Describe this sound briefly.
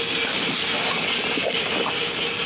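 Toy claw machine's small geared motor running, a mechanical gear whir with a steady whine.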